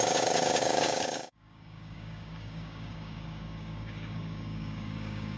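The 1931 Maikäfer prototype's 200 cc single-cylinder two-stroke engine running, until the sound cuts off abruptly about a second in. After a brief silence, a faint steady low hum slowly grows louder.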